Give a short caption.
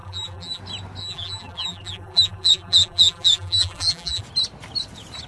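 Newly hatched Muscovy ducklings peeping.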